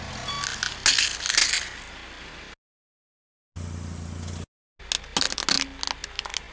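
Crunching and sharp cracking as a car tyre crushes a set of dentures, then a second of dead silence. A short steady low engine hum follows, then another run of cracks and crackles as the tyre crushes a pumpkin.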